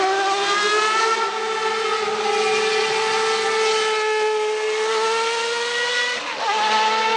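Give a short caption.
1989 Ferrari 640 Formula One car's 3.5-litre V12 engine, loud and high-pitched: its pitch falls as the car slows through a corner.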